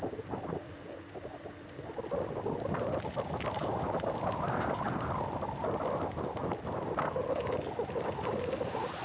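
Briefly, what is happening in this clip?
Wind buffeting the microphone of a camera on a moving bicycle.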